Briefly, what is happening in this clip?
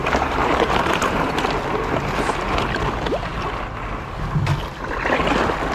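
Thin skim ice on a creek cracking into a dense crackle of small clicks as a paddleboard pushes through it.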